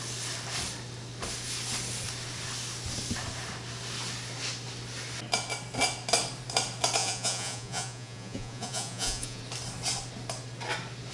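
A cloth rubs over a wooden cutting board. From about halfway through, hands work in a stainless steel mixing bowl of flour, with many sharp taps and clatters against the metal. A steady low hum runs underneath.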